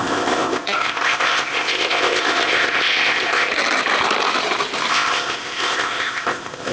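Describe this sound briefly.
Skateboard wheels rolling on rough concrete and asphalt, broken by several sharp clacks of the board hitting the ground.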